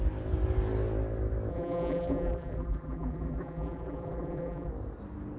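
A motor vehicle's engine running over a low rumble. Its pitch rises and eases back down about one and a half seconds in, then fades, and it comes back near the end.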